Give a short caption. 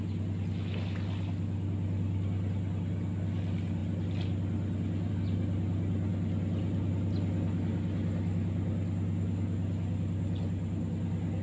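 Boat engine on the river running steadily.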